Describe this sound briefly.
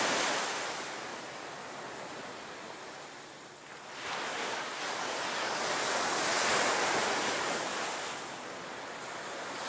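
Sea waves breaking on a beach.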